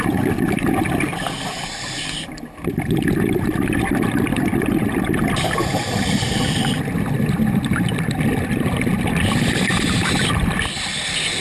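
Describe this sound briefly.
Scuba diver breathing through a regulator, heard through the camera's underwater housing.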